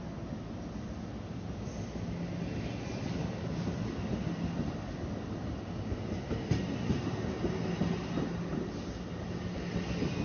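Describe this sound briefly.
NJ Transit Bombardier MultiLevel commuter coaches rolling slowly past with a steady low hum and rumble.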